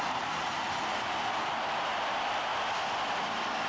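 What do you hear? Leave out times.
Large stadium crowd cheering steadily and loudly, the home crowd celebrating a kickoff-return touchdown.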